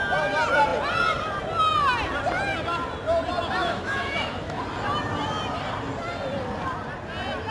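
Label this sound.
crowd voices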